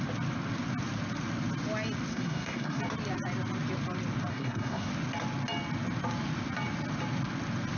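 Sliced onions and garlic sizzling in oil in a nonstick frying pan, stirred with a wooden spatula that knocks against the pan a few times, over a steady low hum.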